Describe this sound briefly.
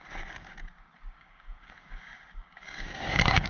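Leafy branches and twigs rustling, scraping and crackling close to the microphone as it is pushed through dense undergrowth.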